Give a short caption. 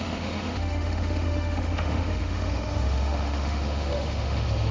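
Diesel engine of heavy machinery running close by, loud with a strong low rumble.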